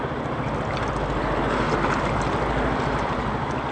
Irrigation waterway, Traffic Sound, Very hot weather
Zoom H2n MS+ XY
Fuli Township, Hualien County, Taiwan, 7 September 2014, 15:13